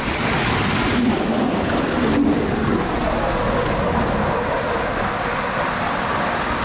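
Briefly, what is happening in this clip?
Steady rush of water and a rider's body sliding down an enclosed water slide tube, heard from inside the tube. It starts abruptly and runs without a break.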